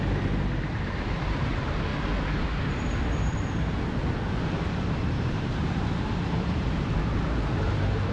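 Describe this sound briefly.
Wet-road traffic: diesel jeepney and car engines rumbling past with steady tyre hiss on rain-soaked asphalt, over falling rain.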